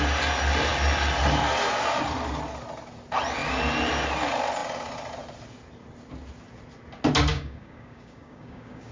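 Electric fillet knife running as it fillets crappie, a steady motor buzz that cuts off sharply about three seconds in, starts again and dies away. About seven seconds in comes one sharp knock, the loudest sound.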